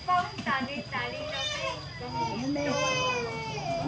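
People talking indoors, with high-pitched children's voices mixed in among the adults' speech.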